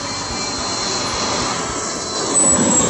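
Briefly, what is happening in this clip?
Small electric radio-controlled model jet (SU mini) flying low as it comes in to land, its motor whining thinly over a rushing noise.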